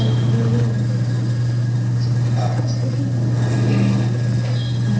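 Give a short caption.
A steady low hum throughout, with a few faint, short bird chirps and quiet voices now and then.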